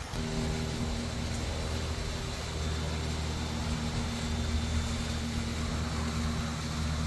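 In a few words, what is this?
motor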